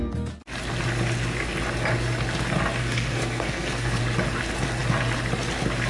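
Water boiling in a pan with glass jars turned upside down in it to sterilise them: a steady bubbling hiss with a few faint clicks.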